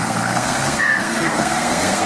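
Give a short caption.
UAZ 469 off-road vehicle's engine running hard under load through mud, the revs rising and falling, with the pitch dropping sharply several times as the throttle comes off.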